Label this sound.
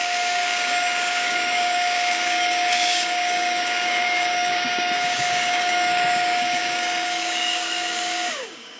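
spindle motor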